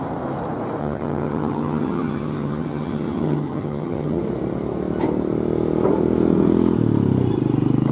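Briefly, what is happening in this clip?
Diesel engine of a UD Quester truck working under load as it hauls a lowboy trailer carrying a crawler-crane track frame, growing louder and changing pitch as it pulls past.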